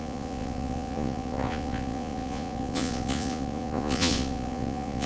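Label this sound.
welder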